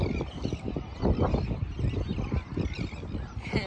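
Wind buffeting the microphone as a low, uneven rumble, with a few short animal calls in the background about a second in.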